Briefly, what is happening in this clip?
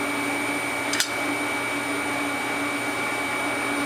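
TIG welder running.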